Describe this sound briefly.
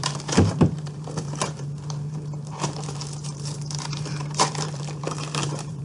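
Plastic shrink wrap being torn and peeled off a VHS box set by hand: irregular crinkling and tearing with scattered sharp crackles, over a steady low hum.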